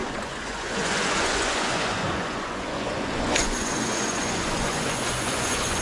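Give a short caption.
Sea surf washing and breaking against rocks in long surges that swell and fade, with wind on the microphone.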